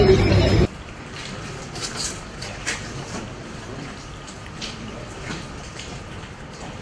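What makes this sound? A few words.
street noise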